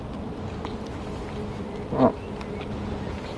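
A faint, steady buzzing hum of a flying insect. About two-thirds of the way through there is one short 'mm' from a man's voice as he eats.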